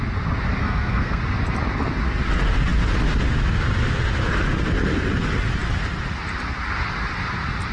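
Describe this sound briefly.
Atlas V rocket's RD-180 first-stage engine heard during its climb after liftoff.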